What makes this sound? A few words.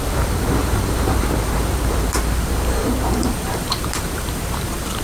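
cat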